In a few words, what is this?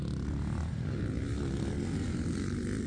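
dirt bike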